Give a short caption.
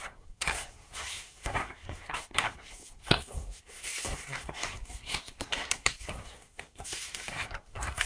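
Paper pages of a book being turned quickly one after another: a rapid, continuous run of swishing, crinkling page strokes with only brief gaps.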